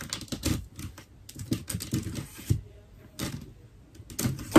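Clicks and rattles of plastic and metal tripod parts being adjusted by hand, with one sharp, loud clack near the end.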